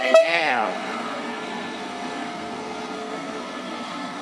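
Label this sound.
diesel locomotive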